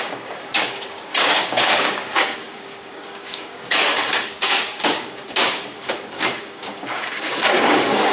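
Thin embossed sheet-metal reflector sheets of an Adjust-A-Wings Enforcer grow-light reflector being picked up, flexed and laid together. They give off sharp clicks and rattling wobbles. The loudest clatters come about a second in, around four seconds in, and near the end.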